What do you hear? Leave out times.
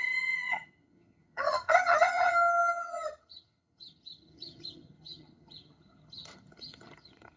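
Orpington and Marans roosters crowing in turn.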